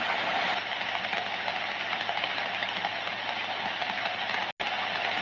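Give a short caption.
Ranger 2995 DX CB base station receiving on channel 17 (27.165 MHz AM), its speaker giving a steady hiss of open-channel noise.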